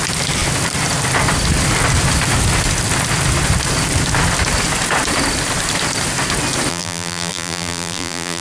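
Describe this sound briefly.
Light rain: scattered raindrops ticking irregularly over a faint, steady low background noise.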